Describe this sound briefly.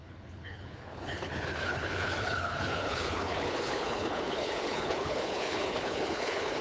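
Amtrak passenger train led by a diesel locomotive: the engine drones on approach.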